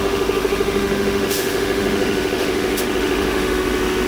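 Engine-driven air compressor in a spray-foam truck running steadily, with a short hiss of air about every one and a half seconds as the pneumatic drum pump shifts stroke, drawing polyol or isocyanate from the drum.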